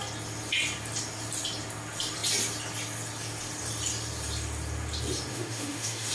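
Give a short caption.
Water running from a handheld shower sprayer over a head of hair into a shampoo basin, with irregular splashes and drips as the hair is rinsed.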